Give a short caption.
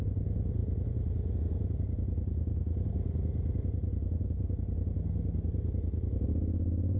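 Polaris RZR side-by-side's engine heard from inside the cab while crawling a rough dirt trail.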